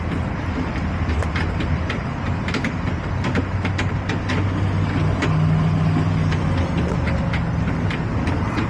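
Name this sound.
vehicle engine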